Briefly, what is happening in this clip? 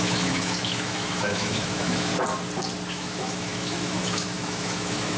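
Sound-system hiss with a steady electrical hum and scattered crackles, from a microphone that has just been plugged in and is being handled and clipped on.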